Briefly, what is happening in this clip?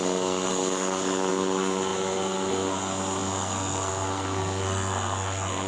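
A single-engine skydiving plane's propeller engine running loud, with a high steady whine over the drone, as the plane taxis away.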